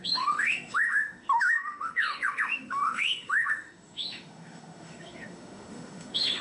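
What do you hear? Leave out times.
Straw-headed bulbul singing its rich, bubbling warble.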